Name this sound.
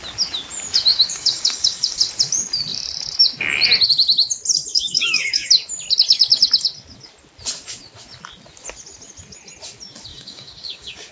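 songbird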